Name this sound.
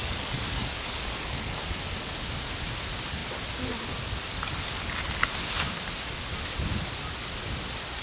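ambient noise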